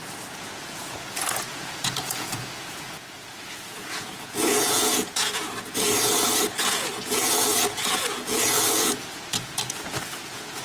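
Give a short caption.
Stihl 2-in-1 EZ file, two round files and a flat file in one holder, rasping back and forth over the cutters and depth gauges of a 3/8 low-profile Picco saw chain.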